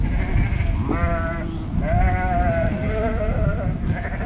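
Mob of ewes bleating: a short bleat about a second in, then a longer, wavering bleat, with fainter calls around them, over a steady low rumble.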